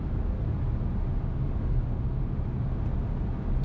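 Steady low drone inside the cabin of an Audi A5 quattro cruising at highway speed in seventh gear: engine, tyre and road noise with no change in pitch.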